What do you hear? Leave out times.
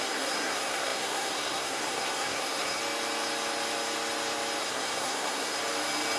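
Small electric kitchen appliance motor running steadily.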